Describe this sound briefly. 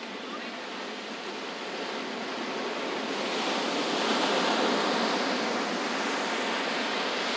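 Ocean surf breaking and washing up the beach in swells.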